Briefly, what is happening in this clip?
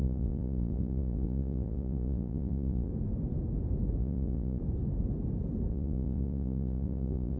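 Cabin noise inside an Airbus A319-112 airliner in flight: a steady low rumble of its CFM56 jet engines and rushing air, heard from a window seat over the wing.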